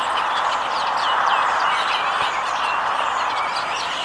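A flock of small birds on overhead power lines, many short high chirps over a steady rushing noise.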